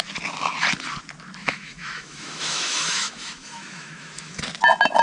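A food pouch rustling and crinkling as it is pressed down into a pot of hot water. Near the end, a metal lid clatters onto the camping pot with a few sharp clanks that ring briefly.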